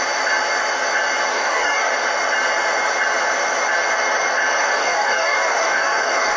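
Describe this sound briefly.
Model train running on a layout.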